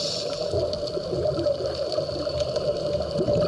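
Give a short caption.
Scuba diver's breathing heard underwater.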